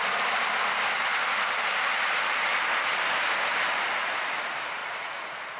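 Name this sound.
jet airliner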